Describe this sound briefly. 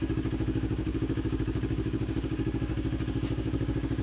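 CFMOTO NK400's parallel-twin engine idling steadily through an aftermarket exhaust muffler, just after being started.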